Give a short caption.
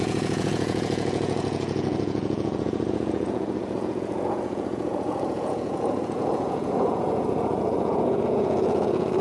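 Yamaha FZ-07's parallel-twin engine running through a Toce aftermarket exhaust as the bike circles, its note rising and falling with the throttle.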